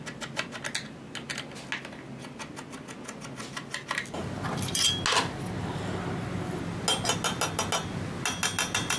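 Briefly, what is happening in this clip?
Small metal clicks and ticks as screws are backed out of a USB hub's sheet-metal bracket with a hand screwdriver.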